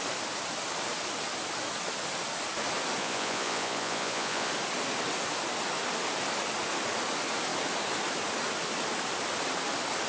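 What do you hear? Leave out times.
Steady rushing of a shallow rocky rainforest stream with small cascades.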